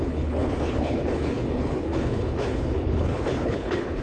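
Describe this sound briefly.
Passenger train pulling out of a station and moving off, heard from the carriage doorway: a steady low rumble of the train running.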